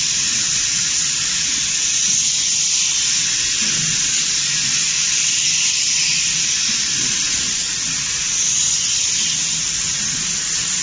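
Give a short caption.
Beer bottle filling and capping machine running: a steady, loud hiss with a faint low hum of motors beneath.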